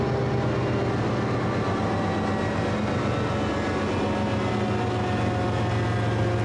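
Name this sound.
diesel locomotive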